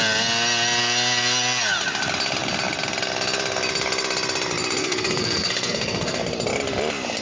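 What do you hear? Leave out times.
Two-stroke engine of a handheld petrol earth auger running fast while drilling a planting hole in soil.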